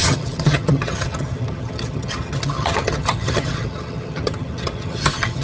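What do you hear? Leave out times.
Album photobooks and cards being packed back into a cardboard box: soft rubbing and sliding of paper and board against each other, with scattered light taps and knocks.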